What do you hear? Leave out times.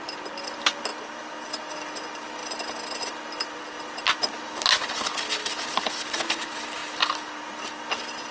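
Scattered sharp clicks and taps, a couple of dozen at uneven intervals, from a small hand tool and parts knocking against the cast-aluminium crankcase of a Polaris SLT780 two-stroke engine during bench work. Under them is a faint steady hum.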